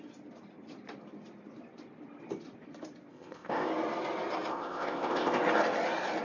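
A few light clicks of handling, then about four seconds in a power tool starts suddenly and runs steadily.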